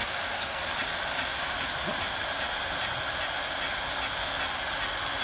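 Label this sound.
pipe beveling machine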